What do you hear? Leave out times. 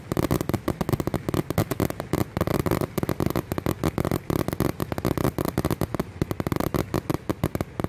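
Fireworks display going off at a rapid pace.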